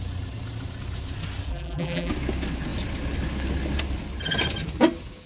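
Safari vehicle's engine idling, a steady low rumble. About four and a half seconds in, a short loud cry that falls in pitch.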